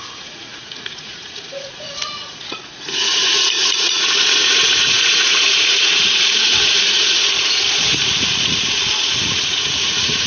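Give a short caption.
Hot oil with bay leaves and cumin seeds sizzling in an aluminium pot, with a few ringing clinks of a metal ladle against the pot.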